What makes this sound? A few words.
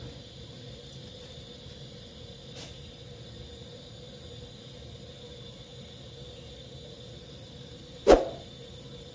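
kitchen utensils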